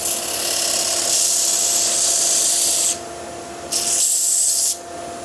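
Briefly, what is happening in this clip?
Wooden fish blank pressed against a lathe-mounted sanding disc to round over its edges: a loud hissing rasp of abrasive on wood that keeps dropping out for moments as the piece is lifted off and repositioned. A steady machine hum runs underneath.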